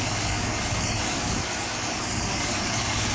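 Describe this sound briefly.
Heavy diesel engine of a wheel loader running steadily, with a few sharp knocks.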